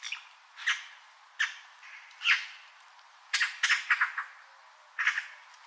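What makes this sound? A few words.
magpie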